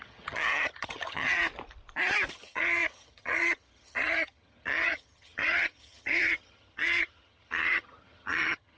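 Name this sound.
duck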